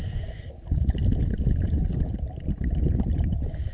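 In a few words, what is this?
scuba regulator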